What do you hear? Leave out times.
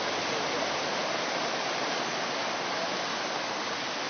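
Floodwater rushing through a street: a steady, even wash of moving water.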